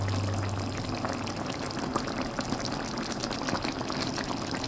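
Thick chicken kofta curry simmering in its pan: faint, steady bubbling of the gravy with many small pops and crackles.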